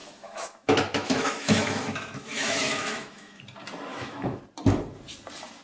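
Metal baking tray slid into an oven, scraping and clattering on the rack runners, then the oven door shut with a sharp thump about four and a half seconds in, followed by a second knock a second later.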